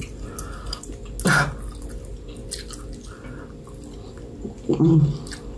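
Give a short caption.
Close-up chewing and wet mouth sounds of a person eating, with three louder short mouth noises.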